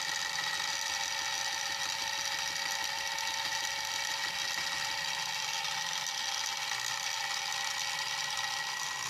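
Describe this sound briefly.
Harbor Freight mini milling machine running, its 1/8-inch four-flute end mill plunge-cutting aluminium as the quill is hand-fed down. A steady machine whine with several constant tones over a gritty cutting noise.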